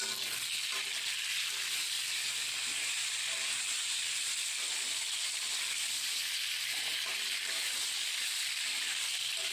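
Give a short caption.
Potato wedges sizzling in hot oil in a wok, frying until brown, while a slotted spatula stirs and turns them.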